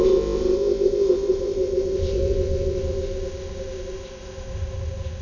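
Last strummed chord on an acoustic guitar ringing out and slowly dying away.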